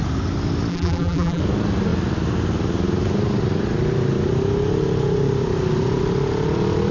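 Dense motorcycle and car traffic pulling away close by: many small engines running together, with one engine note rising gradually in the second half.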